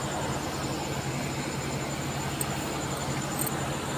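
Steady background hiss with a low, even hum and a faint high whine: the recording's noise floor, with no distinct sound.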